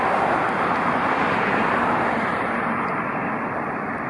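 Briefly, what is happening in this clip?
Street traffic: cars passing on a multi-lane road, a steady rush of tyres and engines that swells and eases as vehicles go by.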